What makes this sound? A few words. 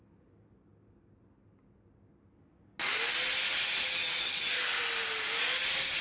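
angle grinder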